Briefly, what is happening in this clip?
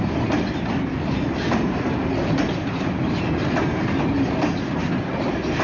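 Freight train of covered bogie box wagons rolling slowly past close by: a steady rumble of wheels and running gear, with repeated clicks and clacks as the wheels cross rail joints.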